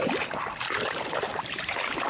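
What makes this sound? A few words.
water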